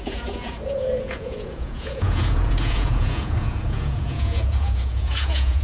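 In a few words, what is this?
paint brush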